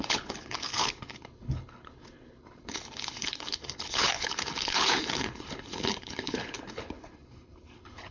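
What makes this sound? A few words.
card pack wrapper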